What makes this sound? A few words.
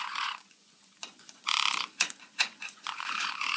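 parrot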